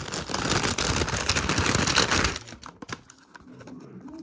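Paper gift bag and tissue rustling and crinkling as hands open it and pull out the item, loud and crackly for about two and a half seconds. Then it is quieter, with a few light clicks as the blister-packed toy card is handled.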